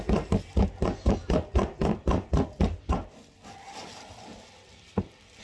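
A metal spoon stabbing and scraping at a frozen-hard purple mixture in a bowl, about four sharp strikes a second, stopping about three seconds in. One more single knock comes near the end.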